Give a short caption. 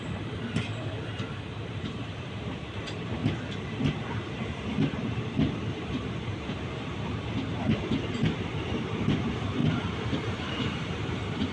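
Indian Railways express coaches running through a station without stopping: a steady rumble with regular clickety-clack from the wheels crossing rail joints, growing louder.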